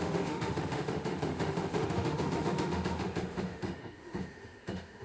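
CNY E900 computerized embroidery machine stitching, its needle strokes a fast, steady rattle that slows to separate strokes about three seconds in.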